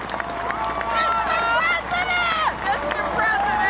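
Outdoor crowd of spectators: several nearby raised voices talking and calling out over a general hubbub, with a steady low rumble underneath.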